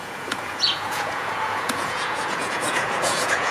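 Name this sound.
water splashing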